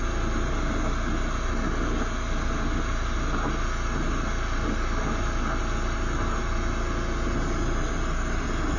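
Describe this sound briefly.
Lampworking gas torch burning with a steady rushing noise.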